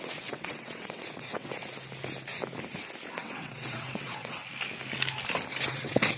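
Footsteps crunching through dry fallen leaves and grass while a measuring wheel rolls along, giving irregular crackles and clicks. A faint low hum comes and goes.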